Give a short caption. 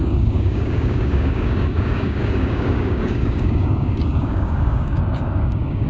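Airbus A321-231's twin IAE V2500 turbofans at takeoff thrust as the airliner rolls, lifts off and climbs away. Loud, steady jet engine noise.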